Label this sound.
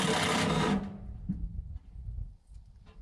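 power tool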